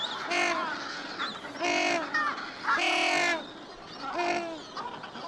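African penguins calling: a series of short calls about a second and a bit apart, the loudest and longest about three seconds in.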